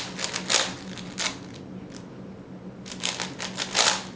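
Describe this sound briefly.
3x3 Rubik's cube layers being turned fast through an algorithm: rapid runs of plastic clicks and clacks. They come in two bursts.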